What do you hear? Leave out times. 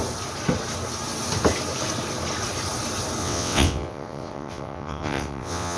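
Tap water running into a kitchen sink while dishes are washed.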